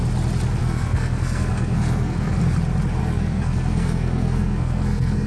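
A vehicle's engine running steadily at low speed as it drives through shallow floodwater, with water washing around it. There is a light knock about a second in and another near the end.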